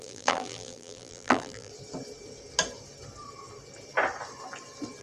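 Several light clinks and knocks of a utensil against a cooking pan, spaced a second or so apart, over a faint steady sizzle from the gravy in the pan.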